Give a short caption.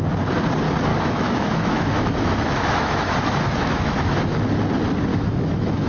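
Steady heavy rain during a thunderstorm, with low rolling thunder.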